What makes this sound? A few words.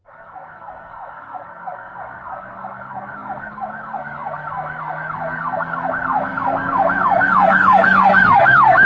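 siren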